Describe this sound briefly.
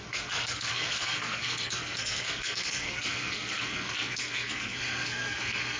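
A small battery-powered toy train's motor whirring steadily.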